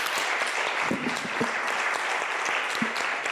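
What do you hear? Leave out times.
Audience applauding, with a few sharper single claps standing out from the steady clapping.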